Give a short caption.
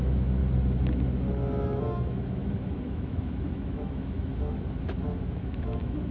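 Road and engine noise of a moving car heard from inside the cabin: a steady low rumble.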